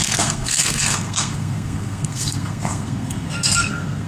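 Jewellery and its plastic packaging being handled: a few short crinkles of a plastic packet and light clinks of metal bangles, the last clink near the end ringing briefly.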